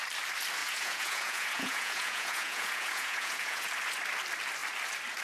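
Audience applauding, many hands clapping at once at a steady, even intensity.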